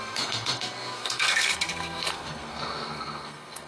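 Small metal parts clicking and clinking as a helping-hands soldering stand and its crocodile clip are handled: a few sharp clicks about half a second in, a quick cluster at about a second and a half, and one more just after two seconds.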